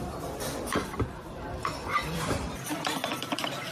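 A spoon clicking and scraping against a ceramic pot while it pulls apart braised chicken: a few separate clicks, then a quick run of them about three seconds in.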